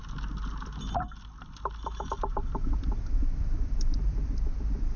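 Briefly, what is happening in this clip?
Sound picked up underwater by a submerged action camera in its housing: a steady low rumble of water against the case, with clusters of rapid clicks and crackles.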